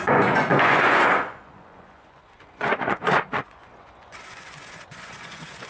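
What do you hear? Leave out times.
Heavy rusty steel channel handled on a plywood workbench: a few knocks.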